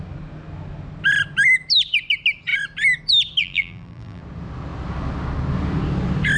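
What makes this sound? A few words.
thrush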